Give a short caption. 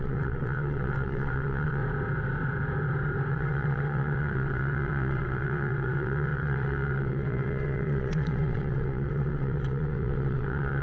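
Ford Crown Victoria's V8 engine at racing speed, heard loud from inside the car's cabin, running hard and steady with its pitch dipping and rising slightly.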